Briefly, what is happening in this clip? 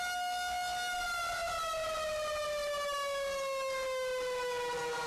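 Pole-mounted outdoor warning siren (civil defense siren) sounding a very loud test signal, its head rotating.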